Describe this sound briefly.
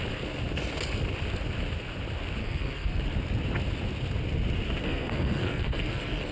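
Mountain bike rolling along a dry dirt singletrack, a steady low rumble of tyres and wind buffeting the helmet-mounted camera's microphone, with scattered sharp clicks and rattles from the bike on the rough trail.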